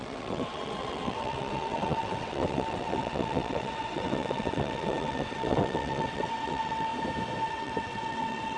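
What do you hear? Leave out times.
Shanghai Metro Line 2 02A05 electric train pulling in and braking to a stop. Its traction whine holds one pitch.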